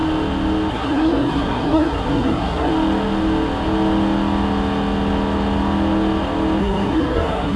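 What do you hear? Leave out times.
A stock car's V8 engine running hard at a fairly steady high pitch, with small dips and rises as it laps a banked oval, heard through an onboard camera inside the car.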